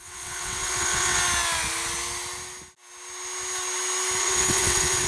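Dremel 3000 rotary tool running at high speed, a steady whine as its carving bit cuts into wood. It comes in two stretches that each swell and fade, with a short break about two and a half seconds in, and the pitch dips slightly about one and a half seconds in.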